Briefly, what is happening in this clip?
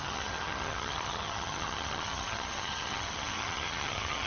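Kerosene-fuelled micro gas turbine jet engine running with a loud, steady hissing whine.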